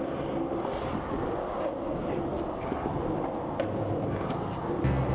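Skateboard wheels rolling on concrete, a steady rumble, with one sharp click about three and a half seconds in.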